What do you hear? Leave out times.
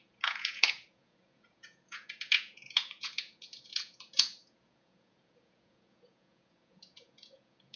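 Snow crab leg shells cracked and snapped apart by hand.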